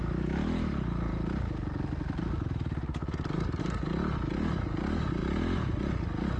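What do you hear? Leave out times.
Dirt bike engine running hard, its pitch rising and falling as the throttle opens and closes, with clattering knocks from the bike throughout.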